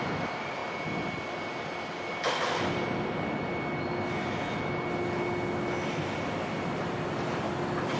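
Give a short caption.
Fiber cement board demoulding machinery running.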